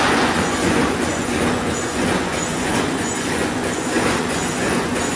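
Chicken-wire mesh-making machinery running with a steady, continuous mechanical noise.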